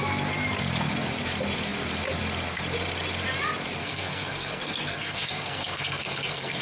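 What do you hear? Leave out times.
Many small birds chirping steadily.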